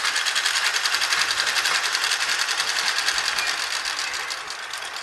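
Neelam sewing machine stitching a seam, a fast, even clatter of the needle that fades out near the end as the stitching stops.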